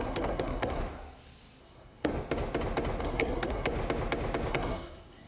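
Rapid tool strikes on the fuel tank and pump module of a 2007 Hyundai Santa Fe, several a second, in two bursts with a pause of about a second between them. He is beating on the tank to jar the fuel pump, which has an open circuit, into running.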